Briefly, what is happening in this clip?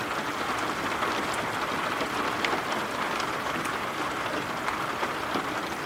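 Steady heavy rain, an even hiss with scattered small ticks of drops.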